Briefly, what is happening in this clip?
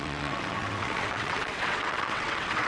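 Renault Clio driving hard on loose gravel, its tyres scrabbling and spraying gravel.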